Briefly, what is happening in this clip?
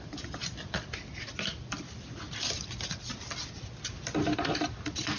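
Paper and card being handled: faint rustling with scattered crisp clicks and crackles as postcards and paper pieces are shuffled and slid into and out of a kraft paper envelope.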